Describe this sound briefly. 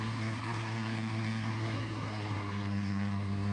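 Vintage saloon car's engine running at steady low revs as the car drives slowly past, its pitch holding nearly constant.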